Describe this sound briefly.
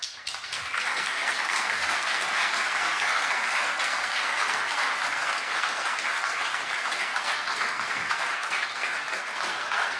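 An audience applauding: a hall full of people clapping.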